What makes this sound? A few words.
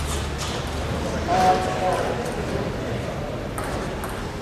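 table tennis ball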